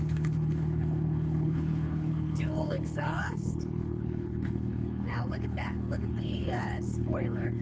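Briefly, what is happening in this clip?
Dodge Charger SXT's 3.6-litre V6 engine idling steadily.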